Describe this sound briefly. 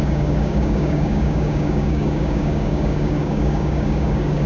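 A car's engine and road noise, heard while driving at a steady speed: a constant low drone that holds one pitch.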